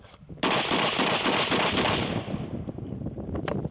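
Mossberg 930 semi-automatic 12-gauge shotgun fired rapidly until its extended magazine is empty: a fast string of shots, about five a second, lasting about a second and a half, then the echo dies away. One more sharp knock comes near the end.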